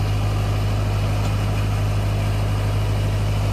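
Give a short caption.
Mahindra tractor's diesel engine running steadily as it powers a rear-mounted backhoe digging soil.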